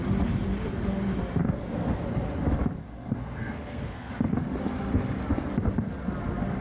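Aerial firework shells bursting in a run of about seven sharp bangs at irregular intervals, over a steady background rumble of wind and noise.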